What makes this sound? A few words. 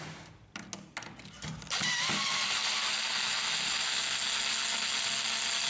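electric screwdriver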